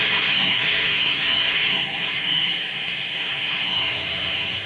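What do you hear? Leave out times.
Low, steady electric hum and hiss from a guitar amplifier with an electric guitar, a Squier Telecaster Thinline, plugged in and not being strummed.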